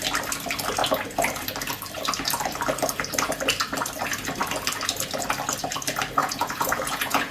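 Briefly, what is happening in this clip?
Kitchen tap running into a sink, with steady splashing and spattering as a cockatoo bathes under the stream.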